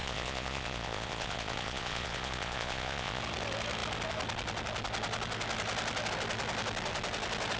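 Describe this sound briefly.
Bell UH-1 Iroquois (Huey) helicopter flying low, its two-bladed main rotor beating out a loud, rapid chop over a steady engine drone.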